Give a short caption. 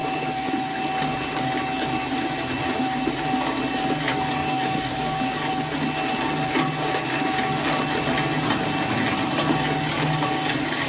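Twin-shaft scrap metal shredder running and chewing through steel wire: a dense, steady grinding and crunching of metal in the cutters, over a constant whine from the drive.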